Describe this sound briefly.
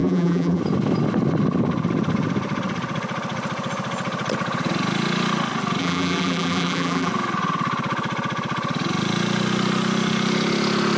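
Motorcycle engine running at a steady cruise while riding.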